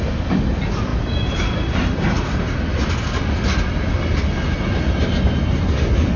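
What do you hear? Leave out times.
A train's railcars rolling past close by with a steady heavy rumble and wheels clicking over the rail joints, with a few brief high wheel squeals.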